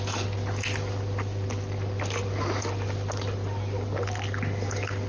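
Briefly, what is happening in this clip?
A person chewing and biting food close to the microphone, with many short sharp mouth clicks.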